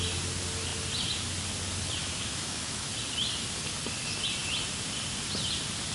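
Birds chirping faintly, short high chirps about once a second, over a low steady hum and hiss.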